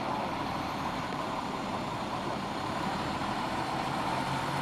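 Diesel engine of a Holmer Terra Variant self-propelled slurry tanker running steadily at low revs as the machine rolls slowly past.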